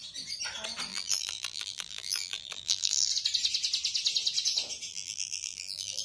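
Cucak kinoi leafbird singing vigorously: fast trills of rapidly repeated high notes, mixed with varied chirps and a short run of lower notes.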